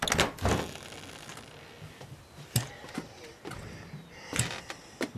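A door being unlocked and opened: a quick run of clicks and knocks from the lock and handle, then single clicks and knocks spread over the next few seconds as the latch goes and the door swings open.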